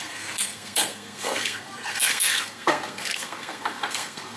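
Notched steel trowel scraping and combing cement mortar across a concrete floor, with several sharp metallic clinks, the loudest about a second in and just after two seconds.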